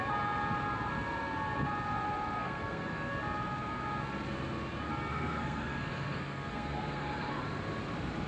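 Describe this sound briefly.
Steady traffic noise.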